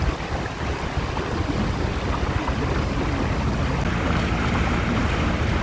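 A boat's engine running steadily under way, a low drone with a faint steady hum, under a hiss of water and wind.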